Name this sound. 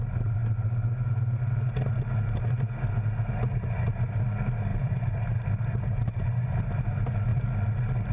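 UTV engine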